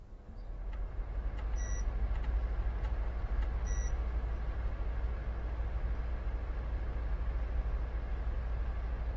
Sound effects > Objects / House appliances
We have an air purifier in our bedroom. This is a recording of turning it on, setting some settings and letting it run for a while. God knows if it actually makes a difference....